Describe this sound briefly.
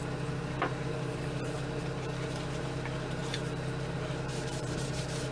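Cloth rag wiping wood stain onto a wooden rifle stock, a faint rubbing against a steady low hum.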